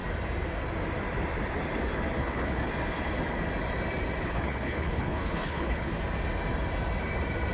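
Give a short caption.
Manifest freight train rolling past: steady rumble of wheels on rail with a clickety-clack over the joints.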